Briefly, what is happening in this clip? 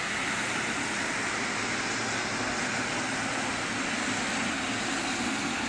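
Boeing 777 freighter's GE90 turbofan engines running at taxi power as the jet rolls past close by: a steady jet noise with a high whine in the first part, which dips briefly and gives way to a lower rumble as the aircraft turns past.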